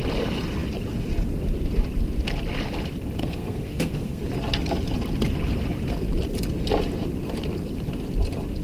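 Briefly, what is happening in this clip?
Steady low rumble of wind and water on the microphone around a small boat, with scattered clicks and rattles as crabs are sorted by hand in a wire crab pot.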